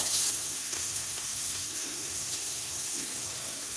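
Cubed potato and brinjal sizzling steadily in a wok, frying in fat rendered from fish fat, with a single knock near the start.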